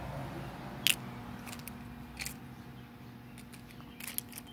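Scattered light clicks and rustles of small plastic doll accessories being handled, the sharpest about a second in, over a steady low hum.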